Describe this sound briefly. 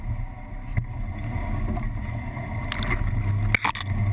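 Nissan Xterra's engine running under load in a low gear as it crawls up a rocky dirt hill-climb trail.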